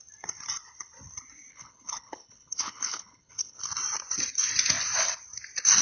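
Dry twigs, branches and leaf litter crunching and rustling under feet as someone moves through brush debris. The crackles come in irregular bursts and grow louder and busier about three and a half seconds in. A steady high whine sits underneath.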